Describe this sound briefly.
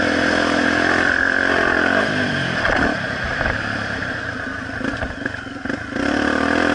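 Honda XR250 Tornado's single-cylinder four-stroke engine running hard as the bike is ridden around a dirt motocross track, its pitch rising and falling over and over as the rider opens and closes the throttle.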